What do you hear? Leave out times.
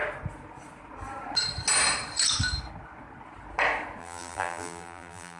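Sharp metallic knocks and clinks of steel on steel from a large engine connecting rod being handled, some of them ringing briefly.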